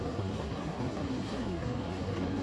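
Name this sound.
background hum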